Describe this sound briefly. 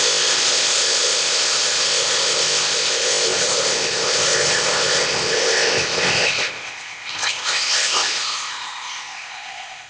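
Handheld electric drill running at speed as it bores a mounting hole through a Fisher straight plow blade: a loud, steady whine.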